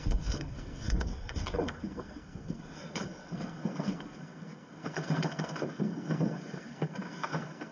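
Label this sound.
fishing gear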